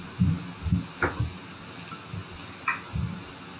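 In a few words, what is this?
pen tablet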